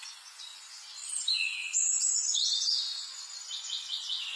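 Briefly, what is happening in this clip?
Birds chirping and singing in bursts of quick, high-pitched trills, several times over with quieter stretches between.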